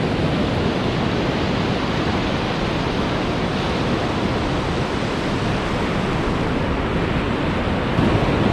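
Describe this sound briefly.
Steady noise of ocean surf breaking on a sandy beach, mixed with wind on the microphone.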